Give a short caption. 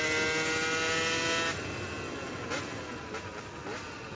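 KTM EXC 125's single-cylinder two-stroke engine under acceleration, its note climbing slowly in pitch and growing louder, with two short breaks like quick gear changes.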